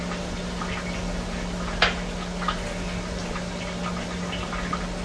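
Ground beef and tomato mixture simmering in a frying pan, giving faint scattered ticks and pops of bubbling over a steady low hum, with one sharper click about one and a half seconds in.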